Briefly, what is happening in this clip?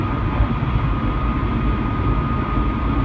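Keisei 3700-series electric train running at speed through a tunnel, heard from just behind the driver's cab.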